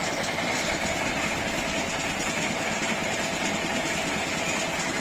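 Narrow-gauge diesel locomotive's engine idling steadily close by, an even rumble with a faint steady whine over it.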